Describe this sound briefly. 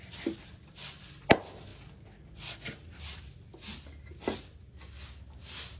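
A machete chopping and paring the husk off a coconut.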